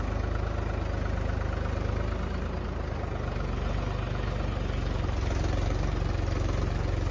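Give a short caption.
Mahindra tractor's diesel engine running steadily while it works a front loader.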